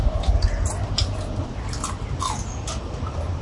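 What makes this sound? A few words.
chips crunching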